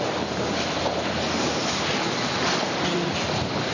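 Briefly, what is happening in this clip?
Steady, loud rushing noise with faint voices beneath it.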